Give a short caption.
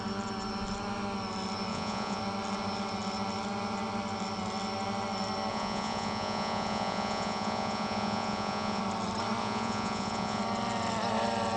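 DJI Phantom 3 Standard quadcopter hovering: its four motors and carbon fiber folding propellers make a steady buzzing hum of many tones.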